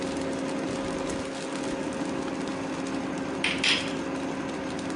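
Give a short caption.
Steady electric hum with a low held tone, typical of an electric cooktop running under a pan.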